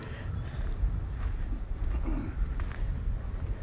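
Wind buffeting the microphone: a steady low rumble. Two faint crunches of footsteps on the rocky dirt trail come about a second and a half apart.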